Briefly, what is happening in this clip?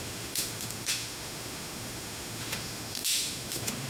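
Dry twigs snapping as they are broken by hand: about ten sharp cracks at uneven intervals.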